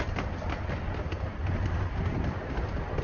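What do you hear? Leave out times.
Open wooden cars of a small passenger train rolling along the track: a steady low rumble with irregular clicking and clatter of the wheels on the rails.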